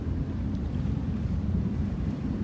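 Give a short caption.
Wind buffeting the microphone on an open ferry deck over a steady low rumble from the ferry and water rushing past the hull.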